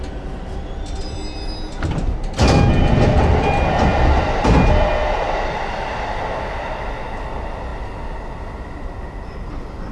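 E231-series commuter train's sliding doors opening at a station stop: a brief high tone, then a sudden thump and rush of noise as the doors slide, ending in a sharp clunk about two seconds later, over a steady low rumble.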